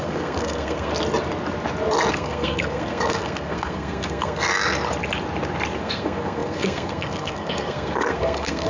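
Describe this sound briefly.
Close-up eating sounds of cheesy Maggi noodles and a veg burger: wet chewing, lip smacks and noodle slurps.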